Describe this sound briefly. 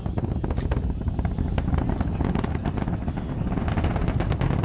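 Space shuttle Endeavour's launch sound reaching distant spectators: a continuous deep rumble shot through with rapid, ragged crackling from the rocket exhaust.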